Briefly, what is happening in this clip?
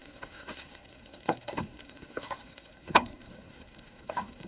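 Small wood fire crackling in a metal fire basket, freshly lit: irregular sharp pops and snaps over a low hiss.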